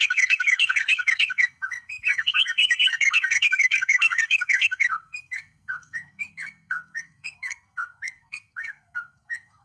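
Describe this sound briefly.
Yellow-vented bulbul (trucuk) singing hard, stirred up by a rival: long runs of rapid chattering notes broken by short bursts and silent gaps.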